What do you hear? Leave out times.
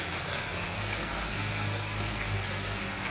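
Steady background hiss with a low hum underneath, no distinct events: the room and recording noise of a phone filming inside a shop.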